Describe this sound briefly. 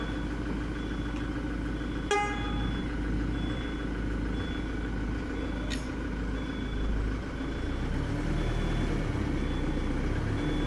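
Ford Transit van's engine running steadily as it reverses slowly.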